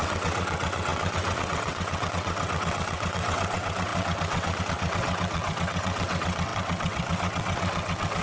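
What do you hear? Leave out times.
Small wheeled tractor's diesel engine running steadily as the tractor drives across a field, hauling a load of cut branches in its bed.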